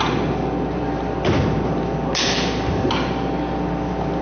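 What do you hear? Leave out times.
Sharp knocks and taps at irregular moments.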